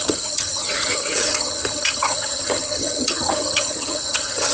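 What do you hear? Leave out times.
Steady high-pitched trilling of insects, in two unbroken bands, with a fainter steady hum lower down. Scattered light clicks and taps sound throughout.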